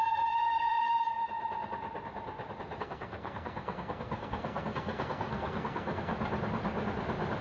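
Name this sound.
steam train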